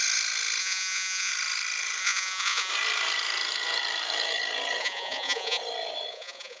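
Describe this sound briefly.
Bowl gouge (a bottom feeder) cutting the inside bottom of an ash bowl spinning on a wood lathe.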